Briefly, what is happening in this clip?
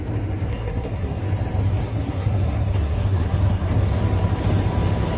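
Kansas City Southern diesel locomotives of a freight train passing close by with a heavy low engine rumble.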